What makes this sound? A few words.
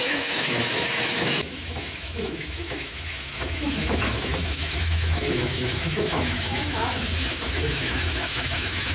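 sandpaper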